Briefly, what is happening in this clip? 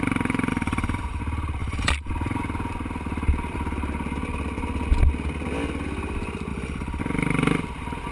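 Dirt bike engine running on a rocky single-track climb, its revs rising and falling, with clatter from the bike over the rough ground.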